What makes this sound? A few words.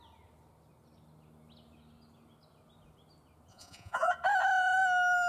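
rooster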